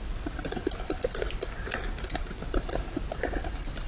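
Computer keyboard being typed on: a quick, irregular run of light key clicks.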